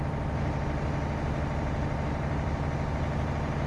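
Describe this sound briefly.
Diesel engine of a 46 m truck-mounted boom concrete pump running steadily while the hydraulic boom unfolds.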